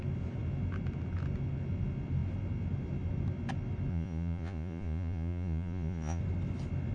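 Nylon zippered knife pouch being slowly unzipped: a few faint, scattered ticks from the zipper teeth and metal pull, over a steady low background hum.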